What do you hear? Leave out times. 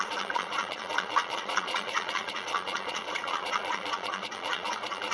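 Maytag commercial top-load washing machine running a wash cycle: a steady mechanical drone with a fast, even rattle.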